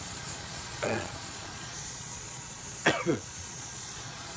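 Burning homemade mace smoke bomb hissing steadily, with a person coughing from the acrid smoke once about a second in and again in a harder fit of two or three coughs around three seconds in.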